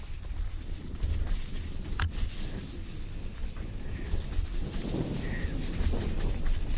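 Mountain bike rolling fast over a rough, wet dirt trail: a heavy low rumble and rattle from the bike-mounted camera, with tyres crunching over dirt and roots. There is one sharp click about two seconds in.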